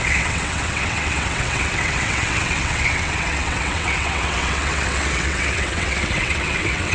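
An engine idling steadily, with water hissing from a hose spray.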